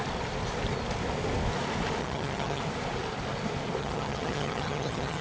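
Warm spring water welling up out of the ground and churning into a pool: a steady rushing of water.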